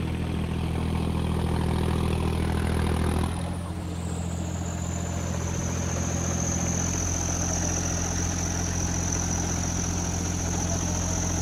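John Deere 5039D tractor engine running at a steady speed under load, pulling a disc harrow through the soil. Its note eases a little about three and a half seconds in, and a thin high whine above it slides lower at the same point.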